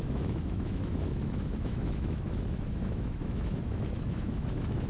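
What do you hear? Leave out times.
Loud, steady wind buffeting on the microphone over a low rumble, running without a break.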